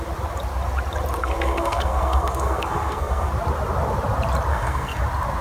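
River water flowing and gurgling softly, a steady rushing hiss with scattered small clicks, over a steady low rumble.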